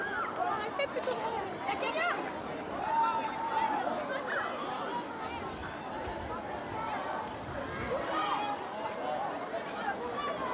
Cour, collège de Saint-Estève, Pyrénées-Orientales, France - Récréation, ambiance 2
Preneur de son : Etienne
March 2011